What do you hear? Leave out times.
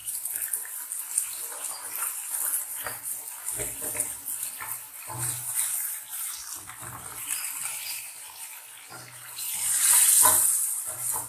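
Chicken pieces sizzling as they fry in oil in a karahi, turned with a wooden spatula that scrapes and knocks against the pan.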